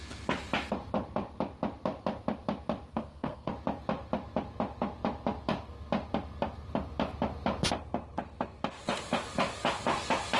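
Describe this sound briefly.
Cleaver chopping garlic cloves on a wooden cutting board.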